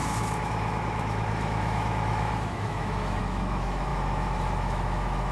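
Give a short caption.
Small car ferry's diesel engine running steadily while underway, heard from the open deck.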